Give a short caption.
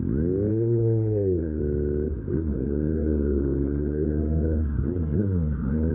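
Sport motorcycle engine running at speed, its revs rising and falling several times.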